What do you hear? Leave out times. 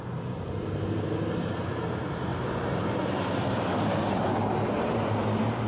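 Street traffic: a vehicle drives past close by.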